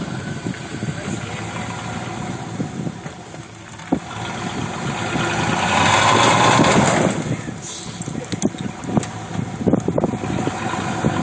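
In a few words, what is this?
truck engine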